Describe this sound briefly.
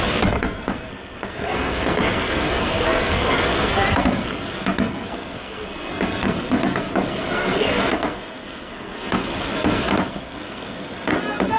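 Aerial fireworks shells bursting at a distance.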